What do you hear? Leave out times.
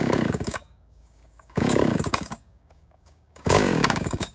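Husqvarna 372XP two-stroke chainsaw, stock with a Dremel-opened muffler, firing in four short bursts that each fall away before it keeps running. It is revved up and down a few times, settles to a steady idle.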